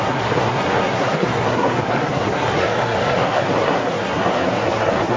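Loud, steady rushing of a high-speed water jet blasting from a dam's bottom outlet pipe during an emergency discharge.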